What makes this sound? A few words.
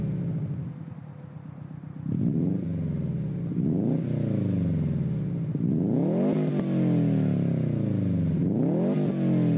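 car exhaust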